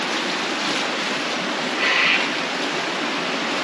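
Creek water running over rocks, a steady even rush, with a brief louder hiss about halfway through.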